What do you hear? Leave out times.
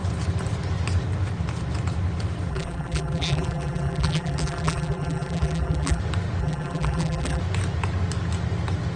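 A spatula stirring grated carrot and whipping cream in a glass bowl: soft wet mixing with occasional light clicks against the glass. A steady low hum runs underneath.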